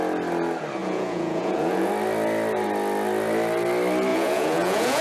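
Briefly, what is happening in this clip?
Custom 3D-printed 100cc fuel-injected two-stroke race engine running and being revved up and down over and over.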